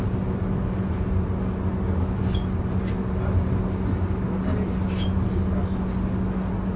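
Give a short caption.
MÁV InterCity passenger carriage rolling along the track, heard from inside the coach: a steady rumble with a constant low hum.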